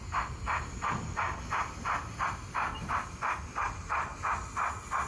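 ESU sound decoder in a model NSW 38 class steam locomotive playing steam exhaust chuffs through its small speaker: a sudden start, then an even beat of about three chuffs a second. The chuffs are a custom chuff sound file loaded into the decoder.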